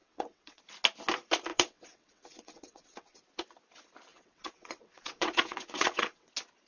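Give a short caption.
Knife cutting and chopping vegetables and fruit on a plastic cutting board: irregular runs of short taps.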